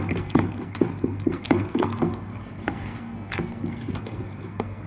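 A spoon stirring thick flour batter with chopped vegetables in a stainless-steel bowl: irregular wet squelching and light clicks of the spoon against the metal.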